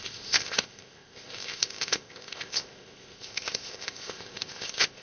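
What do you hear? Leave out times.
Gold metallic tinsel garland rustling and crinkling in short, irregular crackles as it is handled and wrapped around a figure.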